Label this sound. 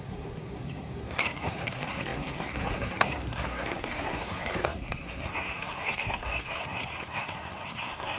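coffee grinder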